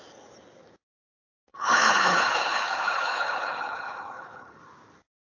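A woman's slow, deliberate deep breath as a breathing exercise: a quiet inhale, then a louder, longer exhale. The exhale is a sigh that opens with a brief voiced note and fades out over about three seconds.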